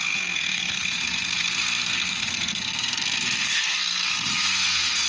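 Yamaha dirt bike's small engine running and revving as the bike pulls away, with a couple of quick rises in pitch about three and a half to four and a half seconds in.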